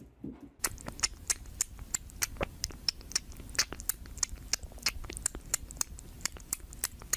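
Rapid, irregular sharp clicks and taps for several seconds, then a cat meows once near the end, falling in pitch.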